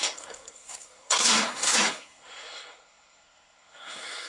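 An old motorcycle cam chain rattling as it is handled over a steel workbench, with two short metallic clatters about half a second apart around one and a half seconds in.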